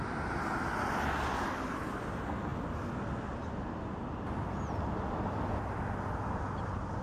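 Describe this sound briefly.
Steady road-traffic rumble and hiss.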